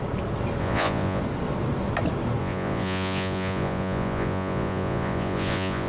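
Dry seasonings, sesame seeds and red chili flakes, poured onto sliced cabbage in a stainless steel bowl, heard as soft hissing patter about two and a half seconds in and again near the end. There are a few sharp clicks, one about half a second in and two close together a little later, over a steady kitchen hum.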